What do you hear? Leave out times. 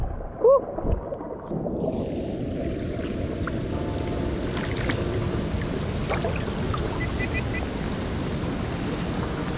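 Creek water heard through a GoPro held under the surface: a muffled, dull underwater rumble with a few knocks and a short bubbly gurgle.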